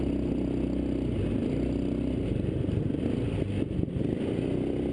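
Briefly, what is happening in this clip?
Mini bike's small engine running, its pitch rising and falling again and again as the throttle is opened and eased along a bumpy dirt trail, with the bike rattling over the rough ground.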